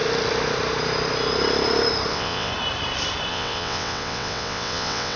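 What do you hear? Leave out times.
Motorcycle running at low speed on the road, its engine under a rush of wind and road noise.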